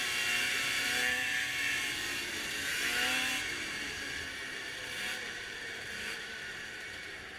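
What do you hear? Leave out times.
Racing snowmobile engine running hard at speed.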